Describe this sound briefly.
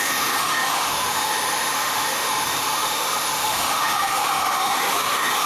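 Handheld hair dryer running steadily, a rush of air with a thin high whine.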